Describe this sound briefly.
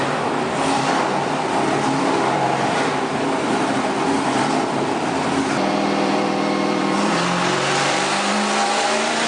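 LS1 V8 in a BMW E46 drift car doing a full-throttle pull on a chassis dyno: the engine runs at a steady speed.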